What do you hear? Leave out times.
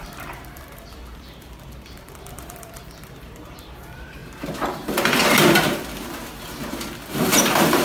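Trapped rats scrabbling and thrashing inside a metal box trap under a wire mesh lid.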